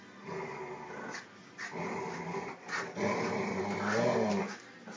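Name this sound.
dog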